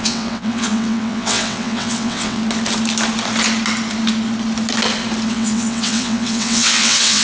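A steady low hum with scattered knocks and rattles as metal crutches are handled, the loudest clatter near the end.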